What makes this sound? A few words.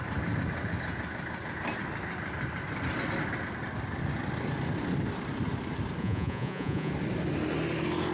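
truck engine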